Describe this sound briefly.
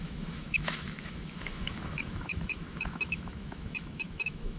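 Handheld metal-detecting pinpointer beeping in runs of short, quick high pips as its probe is worked through loose soil, signalling metal close to the tip.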